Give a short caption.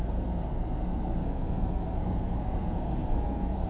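A car driving slowly on a residential street, its engine and tyres giving a steady low rumble.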